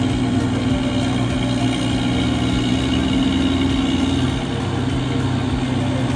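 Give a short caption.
Mobile crane's engine running steadily.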